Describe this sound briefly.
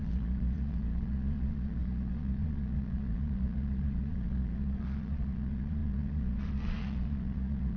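Car engine running with a loud, broken exhaust pipe.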